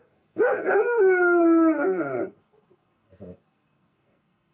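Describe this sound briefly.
German Shepherd howling: a short cry.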